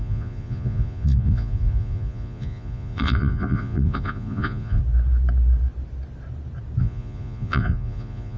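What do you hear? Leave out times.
Irregular clicks, knocks and light rattling from small hard objects being handled, with a low rumble underneath.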